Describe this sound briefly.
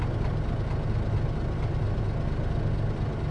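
Diesel engine of a 1997 Mitsubishi Fuso Aero Star KC-MP717P city bus running at a steady low note with no change in revs, heard from inside the passenger cabin.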